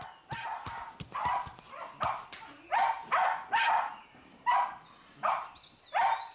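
A Shetland sheepdog barking repeatedly: about a dozen short barks, roughly two a second.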